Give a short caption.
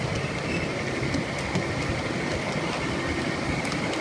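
G-scale battery-powered model diesel locomotives running in multiple unit with a grain train: steady diesel engine sound from their Phoenix P8 sound systems, turned down low, mixed with the running noise of wheels and motors on the track and faint clicks.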